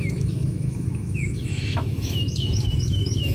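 A bird calling: a few scattered chirps, then a quick run of about six short, falling notes near the end, over a steady low rumble.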